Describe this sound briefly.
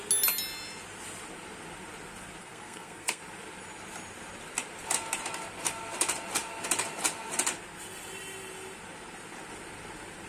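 Sharp plastic clicks and taps as a hand works inside a Canon PIXMA inkjet printer's paper path.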